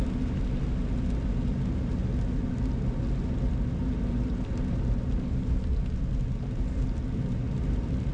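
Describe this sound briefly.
Steady low rumble of a car driving on a rain-soaked road, heard from inside the cabin: engine and tyre noise.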